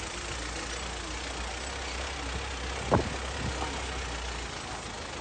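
4x4 safari jeep driving over a sandy off-road track, heard from inside the cab: a steady low engine drone with one sharp knock about halfway through. The drone drops away near the end.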